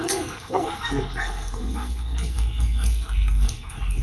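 A young retriever whimpering and making short vocal sounds while being led on a check cord. A low rumble sets in about a second in.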